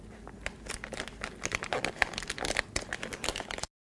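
Duct tape and plastic film crinkling and crackling as the tape is folded and pressed down over the end of a microporous vacuum strip: a quick, irregular run of faint crackles and clicks that cuts off suddenly near the end.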